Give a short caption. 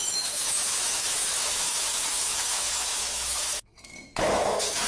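Glass bottles and jars tumbling down tiled stairs, knocking against each step in quick runs of sharp clinks, with loud smashes as they break.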